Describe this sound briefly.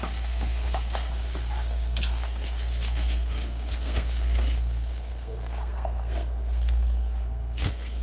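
Kittens scrabbling and pouncing at a dangled wand toy.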